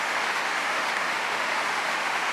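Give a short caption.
Large audience applauding.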